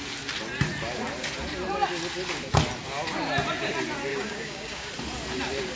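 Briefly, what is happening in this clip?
Volleyball being struck during a rally.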